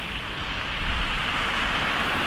Sound effects > Vehicles
Car00058080CarMultiplePassing
Sound recording of cars driving on a road, with quick succession of multiple cars being heard one after the other. The recording was made on a rainy, winter day. The segment of the road the recording was made at was in an urban environment without crosswalks or streetlights. Recorded at Tampere, Hervanta. The recording was done using the Rode VideoMic.